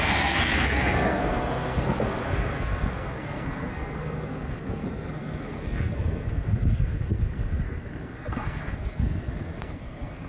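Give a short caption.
Cars passing on a two-lane highway.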